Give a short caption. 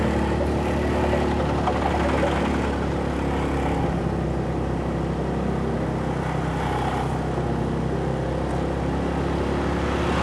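Motorcycle engine running steadily while riding, with wind noise on the microphone and the road noise of surrounding traffic.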